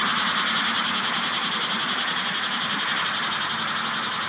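Steady chorus of insects: a high shrill buzz that pulses rapidly and evenly, easing slightly in level toward the end.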